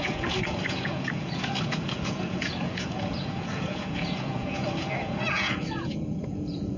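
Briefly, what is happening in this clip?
Birds calling, with faint voices in the background.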